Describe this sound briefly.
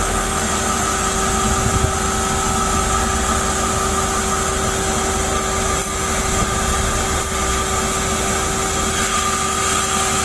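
Band sawmill running steadily, its drive and band blade making a steady hum with a whine on top.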